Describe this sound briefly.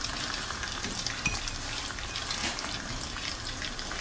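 Cream sauce with penne sizzling faintly in a stainless steel pan on the heat: a steady soft sizzle with small crackles.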